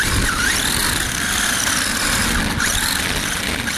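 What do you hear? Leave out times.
HSP radio-controlled buggy's motor and drivetrain whining as the car drives over asphalt, heard from a camera riding on the car.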